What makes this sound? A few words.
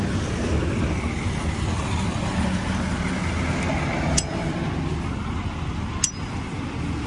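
street traffic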